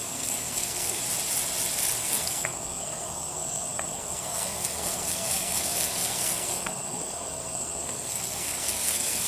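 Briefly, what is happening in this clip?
Roller working wet DuraTex orange-peel texture coating onto a speaker cabinet.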